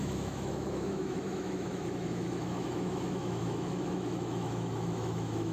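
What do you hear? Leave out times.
Loud heavy-machinery engine sound running steadily.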